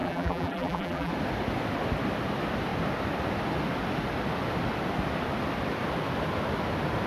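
White water rushing steadily down a small rocky waterfall cascade, an even, unbroken rush of falling water.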